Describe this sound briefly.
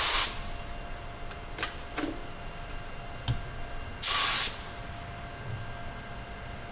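Gravity-feed paint spray gun running on compressed air, spraying a fine fog of hypochlorous acid disinfectant. It hisses in many separate trigger pulls.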